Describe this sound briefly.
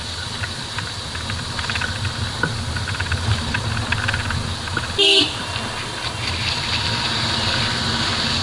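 A Maruti Suzuki Vitara Brezza crawls over a rough dirt road: a low steady rumble of engine and tyres, broken by knocks and rattles as it goes over bumps.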